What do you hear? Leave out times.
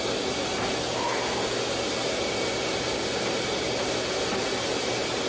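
High-velocity pet dryer blowing a steady blast of air through a wet dog's coat, a constant rushing noise with a faint steady whine from the blower motor.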